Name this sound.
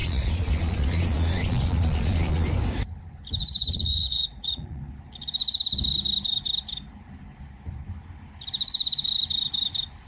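insects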